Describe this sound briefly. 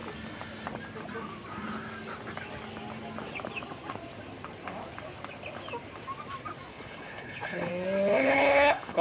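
A large flock of chickens clucking and calling.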